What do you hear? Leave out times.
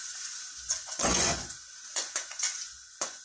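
An egg-battered piece of fish goes into hot vegetable oil and sizzles sharply.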